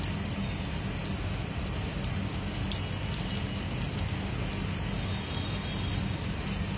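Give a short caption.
Cabbage manchurian balls deep-frying in hot oil in a kadai, a steady sizzle with fine crackling as their moisture bubbles off, over a low steady hum.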